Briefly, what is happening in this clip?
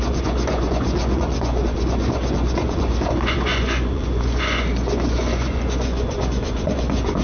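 A rag scrubbing acetone over a bare steel pistol slide: a steady, faint rubbing with scattered light clicks and taps from the slide and gloved hands.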